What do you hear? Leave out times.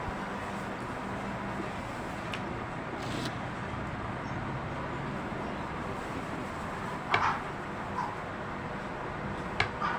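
A person eating with her hands.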